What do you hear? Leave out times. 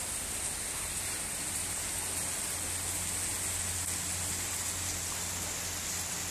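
Heavy rain falling steadily, an even hiss of rain on roofs and streets, with a faint low hum underneath.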